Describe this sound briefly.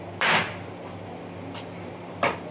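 About six sharp, hard knocks at uneven intervals, each with a short ringing tail: something being struck down hard against a concrete floor.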